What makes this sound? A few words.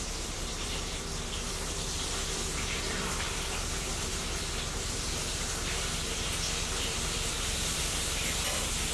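room noise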